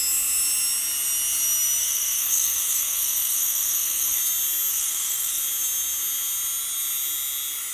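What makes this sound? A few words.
rotary tool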